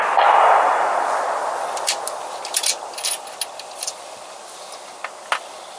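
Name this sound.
rifle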